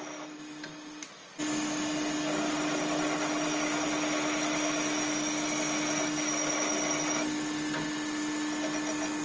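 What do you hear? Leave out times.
Metal lathe running steadily.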